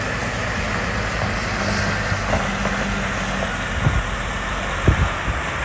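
Scania R480 8x4 hooklift truck's inline-six diesel engine running steadily as the truck drives slowly away at low speed, with a few brief low thumps near the end.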